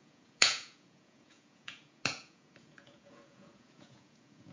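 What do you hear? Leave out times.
Laser-cut plywood parts of a wooden mechanical model kit being handled and fitted together: irregular sharp wooden snaps and clicks, a few much louder than the rest, with quieter taps and rustling between them.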